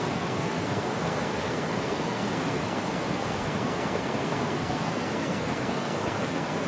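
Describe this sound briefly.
Forest stream flowing over rocks and small cascades: a steady, even rush of water.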